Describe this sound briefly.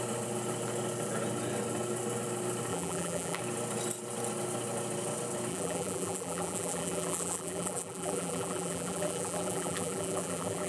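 Small electric gold-concentrating centrifuge running steadily, a continuous mechanical hum with a hiss of water flowing through it as wet sand is spooned into its feed funnel.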